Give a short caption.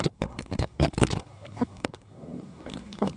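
Phone handling noise.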